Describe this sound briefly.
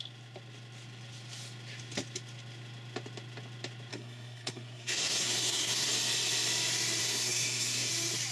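Cordless electric screwdriver running in bursts, backing screws out of a heated plastic headlight housing.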